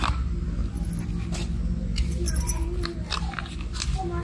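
A plastic packet of cocoa powder crinkling in a few faint, scattered crisp clicks as it is tipped to pour over a steel mixing bowl, over a steady low background rumble.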